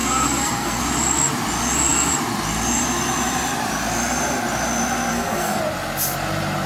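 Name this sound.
wheel loader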